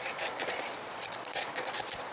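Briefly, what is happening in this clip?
A wooden stick scraping charred wood out of a fire-hollowed wooden bowl.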